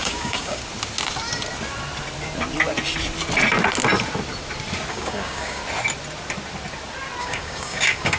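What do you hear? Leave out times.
A steel rod being bent and reset in a bench vise: scattered sharp metallic knocks and clinks.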